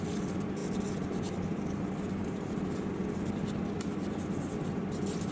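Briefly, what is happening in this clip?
A small piece of 1200-grit sandpaper rubbed by hand across the milled face of a knife blade, in quick repeated scratchy strokes, smoothing over the machining lines.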